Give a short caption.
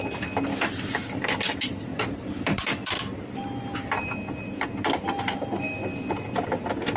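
Screws being undone from the plastic housing of a Saeco Pico Baristo coffee machine: irregular clicks, knocks and scrapes of the screwdriver and loosened screws.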